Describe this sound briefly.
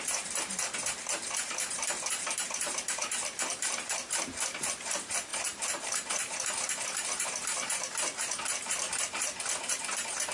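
Ansonia clock movement running out of its case.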